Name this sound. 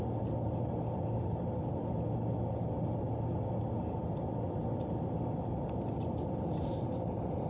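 traffic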